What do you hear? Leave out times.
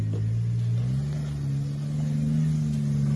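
Jeep Wrangler engine pulling steadily under load as it crawls up a rocky trail.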